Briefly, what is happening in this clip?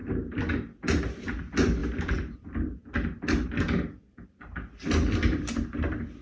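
A busy run of short knocks, rustles and footsteps as a person moves about and opens white folding closet doors by hand.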